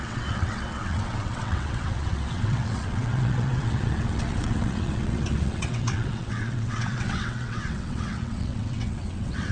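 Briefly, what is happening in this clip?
Jeep Wrangler's engine running at low speed as it drives slowly across grass, a steady low hum that swells and eases.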